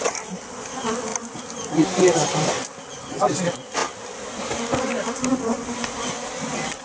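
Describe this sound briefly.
A colony of honey bees buzzing in the air around their freshly exposed comb, a steady wavering hum of many wings. A few sharp knocks sound here and there among the buzzing.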